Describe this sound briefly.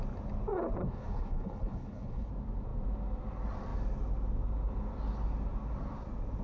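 Steady low engine and road rumble inside a moving car's cabin.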